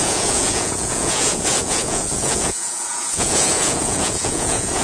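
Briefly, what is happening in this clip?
Compressed-air blow gun blasting dirt away from around the transmission filter housing, a loud steady hiss in two long blasts.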